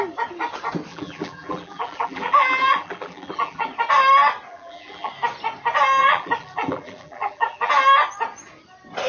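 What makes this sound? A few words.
chicken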